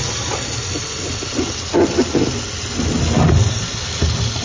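Running tap water pouring steadily into a plastic tub of sea moss in a stainless steel sink, heard as a hiss. There are two wet splashes from the sea moss and water being handled, about two seconds in and again at about three and a half seconds.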